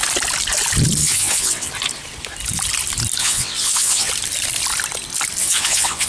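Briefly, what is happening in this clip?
Hands and bare feet squelching and splashing in wet mud and shallow muddy water: irregular wet smacks, sloshes and drips.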